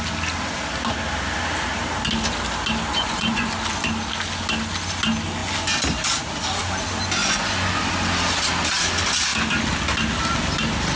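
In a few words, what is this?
ladle and wok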